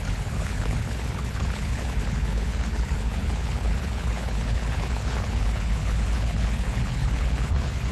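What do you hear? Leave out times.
Steady rain falling on garden plants.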